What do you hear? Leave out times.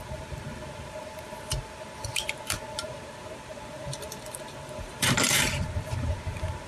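Small parts of an opened Huawei Y9a smartphone being handled and pried: irregular clicks and a handful of short scraping, rattling bursts.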